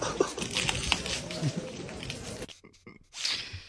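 A man gasps with his mouth at a Sprite bottle as it foams over, against the chatter of a crowded hall. The sound cuts off abruptly about two and a half seconds in.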